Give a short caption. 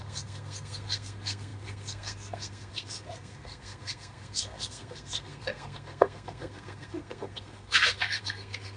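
Fingers scrubbing a shampoo-lathered scalp.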